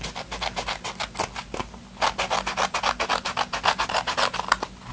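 Scissors cutting along the edge of a paper envelope: a quick series of short snips of the blades through the paper.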